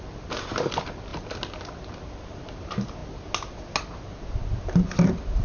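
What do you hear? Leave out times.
Plastic shopping bags rustling and crinkling, with scissors snipping as items are unpacked.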